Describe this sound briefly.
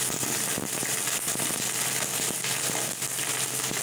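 Cut vegetables sizzling and crackling in hot mustard oil in an aluminium kadai, with more pieces added as they fry.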